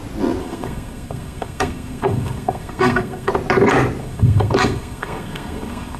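Small metallic clicks and knocks, with some rubbing, from an open-end wrench loosening the metal flex-shaft coupler of an RC boat and from hands handling the parts. They come in a scattered cluster from about one and a half to four and a half seconds in, the loudest about three and a half seconds in.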